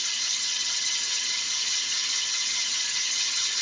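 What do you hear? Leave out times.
Lego Technic electric winch running under load, its motor and gear train whining steadily as it reels in cable dragging three Lego battery boxes across carpet.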